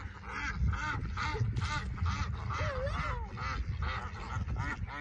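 A flock of ducks quacking, many short calls overlapping several times a second.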